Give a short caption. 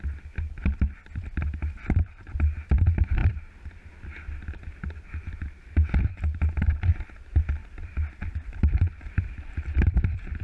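Scott Gambler 10 downhill mountain bike ridden fast over a rocky trail, picked up by a helmet-mounted GoPro: a constant rumble of wind and tyres with many sharp knocks and rattles as the bike hits rocks and roots.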